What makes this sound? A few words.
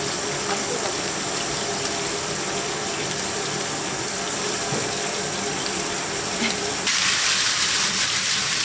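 water tap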